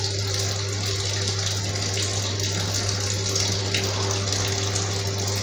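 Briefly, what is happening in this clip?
Electric water-pump motor humming steadily with a low, even drone, over water churning with the foamy wash in a top-load washing machine tub.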